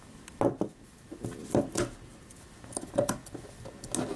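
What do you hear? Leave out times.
Small metal clicks, taps and light scrapes as a stainless steel folding knife is taken apart with a Torx bit driver: the bit seating in and turning the tiny screws, loose screws set down on a wooden bench, and steel handle parts knocking together. The sounds come irregularly.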